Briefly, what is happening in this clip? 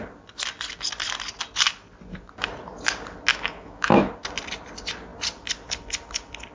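Cardboard packaging being handled: a box and tray sliding and rustling, with scattered sharp clicks and knocks as parts are taken out and a bit is fitted.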